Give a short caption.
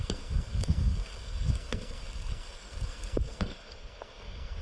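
Steady rain hiss.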